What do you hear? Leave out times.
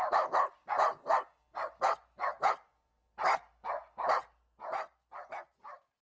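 West Highland White Terrier barking.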